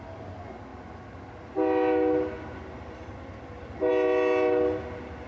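Union Pacific freight locomotive's air horn sounding two short blasts for a grade crossing, about two seconds apart, the second a little longer. Each blast is a chord of several tones.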